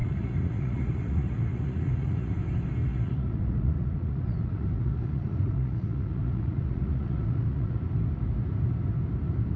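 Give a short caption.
Steady low rumble of a Boeing 777-200's engines and the airflow over its wing, heard inside the cabin on approach with flaps and slats extended.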